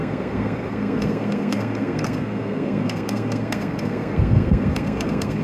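A folded paper dragon puppet's jaws being worked open and shut, making clusters of light clicks over a steady low hum. A low thump comes nearly four and a half seconds in.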